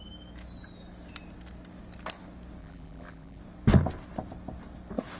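Small plastic clicks and handling noise as the hinged panels of a small plastic Transformers toy are unlatched and flipped by hand, with a louder cluster of knocks and fumbling about three and a half seconds in. A few short high chirps come right at the start.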